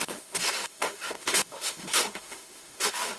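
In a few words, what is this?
computer case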